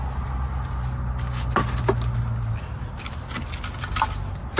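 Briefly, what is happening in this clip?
Split firewood knocking and clacking as pieces are picked from a stack and set by hand into a wooden bundling frame, in irregular sharp knocks.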